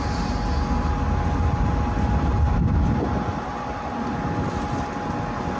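Steady electrical hum of two held tones from a BP Pulse rapid charger running its pre-charge safety checks, over wind rumbling on the microphone. A brief low thump comes about two and a half seconds in.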